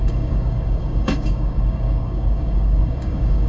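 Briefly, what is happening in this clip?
Semi-truck engine running with a steady low rumble.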